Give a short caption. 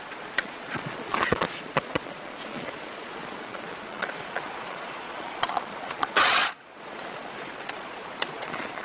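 Cordless drill drilling through a fence picket into the rail, run in short trigger bursts.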